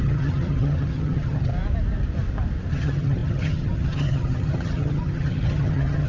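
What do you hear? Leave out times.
Busy city street ambience: a steady low rumble of road traffic, with voices of passersby.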